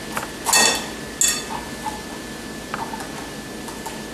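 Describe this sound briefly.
A metal spoon scraping out a spaghetti squash half over a glass bowl, with three short ringing clinks of spoon on glass.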